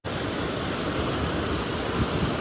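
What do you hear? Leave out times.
Muddy floodwater from heavy rain rushing and churning down an eroded channel past a concrete outlet, a steady noise broken by a few brief dropouts, with wind buffeting the microphone.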